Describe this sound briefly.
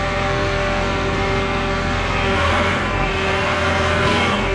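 Bobcat E42 mini excavator's diesel engine running steadily, on its first run after the swivel-joint seal repair, with a constant low hum and a steady tone over it.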